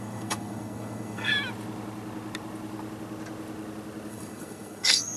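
Gulls calling: a short wavering call about one and a half seconds in, then two loud harsh calls close by near the end, over a steady low hum.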